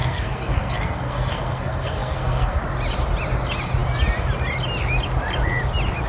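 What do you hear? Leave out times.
Small birds chirping on and off over a steady low outdoor hum, with the soft steps of a pony walking on grass.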